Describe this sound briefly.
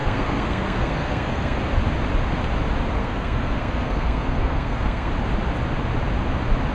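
Steady, even hiss of background noise, with no clear calls from the chickens.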